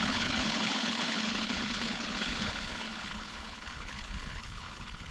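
Dried grain poured in a steady stream from a plastic bucket held at shoulder height onto a tarp, as in winnowing: a continuous hiss of kernels landing that eases slightly near the end. A low hum sits under it for the first two seconds or so.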